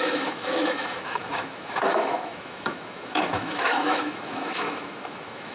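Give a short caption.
Plastic housing parts of an opened thermo-electric dehumidifier being handled: rubbing and scraping with sharp clacks now and then.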